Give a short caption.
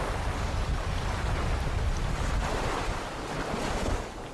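Wind blowing across the microphone in gusts, with sea waves washing at the shore.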